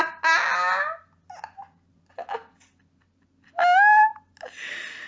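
Two women laughing and squealing: a high falling laugh at the start, a short high rising squeal about three and a half seconds in, then a breathy sound.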